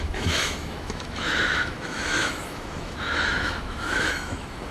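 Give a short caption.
A person breathing close to the microphone.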